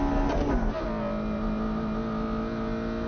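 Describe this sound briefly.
Honda Civic K20A inline-four engines heard from inside the cabin at high revs.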